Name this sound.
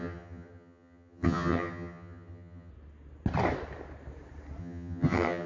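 shotgun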